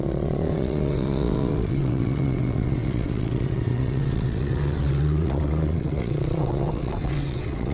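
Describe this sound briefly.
A 125 cc four-stroke single-cylinder pit bike engine under way, its revs rising and falling again and again as the throttle is opened and closed through the corners.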